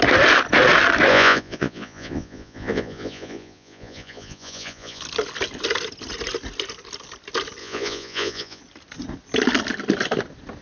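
Water poured from a plastic scoop into a plastic bucket of grain, once for about a second and a half at the start and again briefly near the end, with light knocks of the plastic scoop and bucket in between.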